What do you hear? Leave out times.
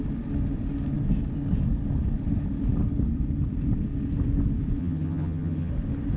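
Steady low rumble of wind buffeting a handlebar-mounted camera's microphone, mixed with bicycle tyre noise on asphalt, while riding at speed.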